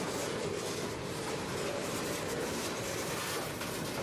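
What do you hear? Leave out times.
Freight train of covered hopper cars rolling past: a steady rumble of steel wheels on rail, with repeated clickety-clack as the wheels cross rail joints.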